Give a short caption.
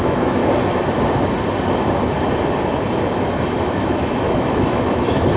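Express train running at speed, heard from the doorway of a coach: a steady rumble of wheels on rail.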